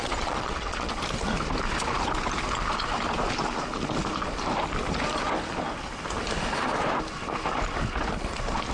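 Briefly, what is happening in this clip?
Transition Spire 29er enduro mountain bike descending a loose, dry trail at speed: tyres crunching over dirt and stones, with a constant clatter of knocks and rattles from the bike.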